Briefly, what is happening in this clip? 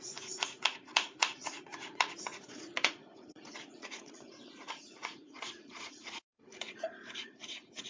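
Kitchen knife chopping tomato and green chillies on a plastic cutting board: a run of irregular, sharp taps as the blade strikes the board.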